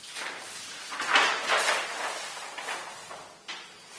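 A sheet of heavy kraft paper rustling and sliding over the table as it is handled, swelling about one and a half seconds in, with a short sharp tap near the end.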